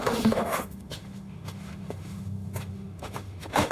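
Rustling handling noise in the first second, then a faint steady low hum with a few small clicks, and one sharp knock just before the end.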